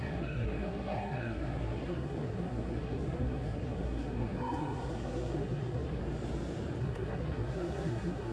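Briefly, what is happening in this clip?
Steady hum and hiss heard from inside an electric commuter train standing at a station platform.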